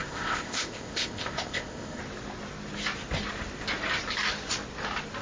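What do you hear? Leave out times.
Close-up paper handling on an open hardcover book: soft rustles of the pages under a hand holding a pen, with scattered light clicks and taps.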